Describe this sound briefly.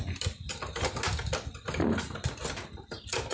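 Clicking and clattering of a black plastic project box being handled while wires and parts are fitted through its holes.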